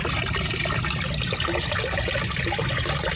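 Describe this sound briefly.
Water trickling and splashing steadily in a koi pond, at an even level throughout.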